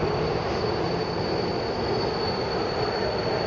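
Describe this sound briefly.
Budapest M4 metro train (Alstom Metropolis) running through an underground station: a dense rolling rumble with a high steady whistle.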